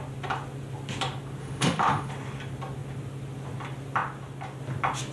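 Scattered light clicks and taps as the screwdriver end of a combination wrench turns the chain-tensioning screw on a Husqvarna 135 Mark II chainsaw, setting the tension pin. The loudest clicks come about two seconds in and near the end.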